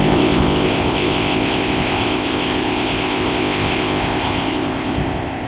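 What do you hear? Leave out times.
E5 series Shinkansen passing through at speed without stopping.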